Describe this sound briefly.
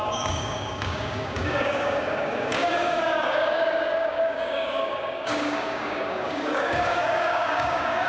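A basketball being dribbled on a hardwood court in a large gym, with players' and spectators' voices calling out over it.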